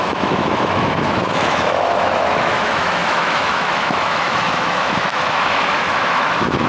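Steady vehicle engine noise, with wind on the microphone.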